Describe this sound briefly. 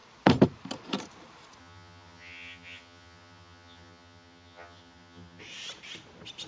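Sharp knocks and small metallic clicks from a brass drawer pull being fitted to a wooden drawer front, ending in a loud cluster of rattles and knocks as the handle is set in place. In the background a bird chirps.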